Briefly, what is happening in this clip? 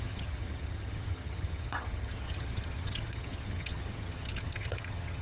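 Mask brush loaded with chocolate face mask, worked close to the microphone. It makes many sharp little sticky clicks over stretches of low rubbing, in three passes.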